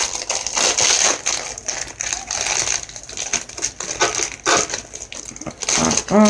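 Clear plastic bag crinkling in irregular crackles as it is handled and opened around a packaged hair piece.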